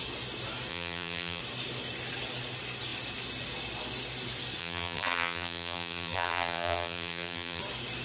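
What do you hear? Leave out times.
Kitchen sink work.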